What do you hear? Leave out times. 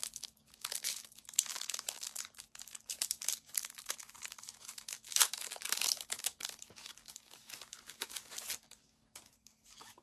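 A foil Pokémon trading-card booster pack being torn open and crinkled by hand.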